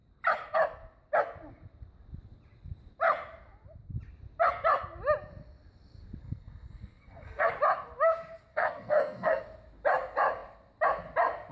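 Dachshund barking up at a cat, short barks, a few spread out at first, then coming quickly, often in pairs, from about seven seconds in.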